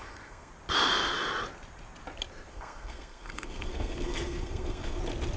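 A loud, breathy hiss close to the microphone, lasting just under a second, about a second in. It is followed by wind rumble and a mountain bike rolling on a dirt track, with scattered light ticks.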